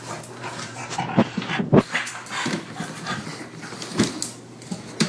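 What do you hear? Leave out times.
Bulldog pawing and scrabbling at a plastic food storage bin: irregular knocks and scrapes on the plastic.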